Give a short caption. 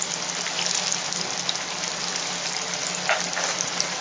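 Besan and potato pieces deep-frying in hot oil in a pan: a steady, dense sizzle full of fine crackles. A low steady hum runs underneath.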